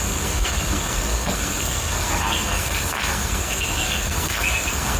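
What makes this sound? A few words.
duckling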